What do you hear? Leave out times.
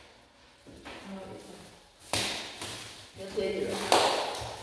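A large wooden wardrobe panel being handled and shifted on a hard floor: a few knocks and thuds with scraping between them.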